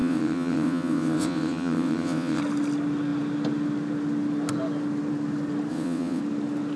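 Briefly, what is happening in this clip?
Boat motor running steadily at trolling speed, a constant even hum, with a few faint clicks over it.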